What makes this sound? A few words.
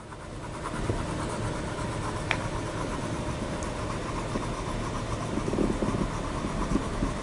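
room noise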